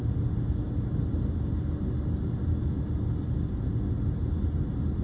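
Steady low rumble of a car heard from inside its cabin, with a faint steady hum over it.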